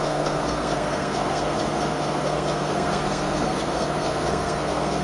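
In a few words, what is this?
ticking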